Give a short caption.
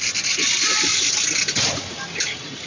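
Passenger coaches rolling slowly past a platform.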